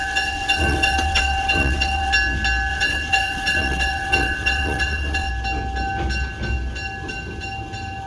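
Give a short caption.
Porter narrow-gauge steam locomotive working.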